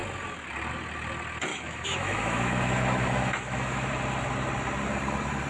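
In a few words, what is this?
backhoe loader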